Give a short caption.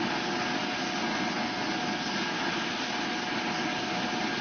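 HH-65 Dolphin twin-turbine helicopter running on the ground with its rotors turning, a steady whine with a constant high-pitched tone over the rotor noise.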